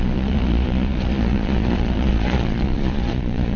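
Truck engine and road noise heard inside the cab while driving, a steady low drone.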